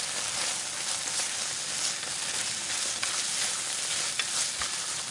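Ketchup, sliced sausage, onion and green pepper sizzling steadily in a hot frying pan, with a few scattered pops. The ketchup is being scorched on the bare pan surface before it is mixed in.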